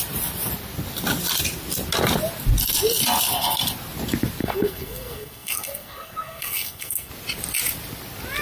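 Dry brush and straw rustling and crackling as it is pushed by hand into the fire opening under a cooking pot, in short crisp clusters. Near the end, a few soft clicks of a knife slicing green chillies.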